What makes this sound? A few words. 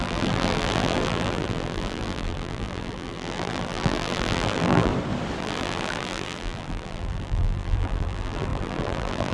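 surf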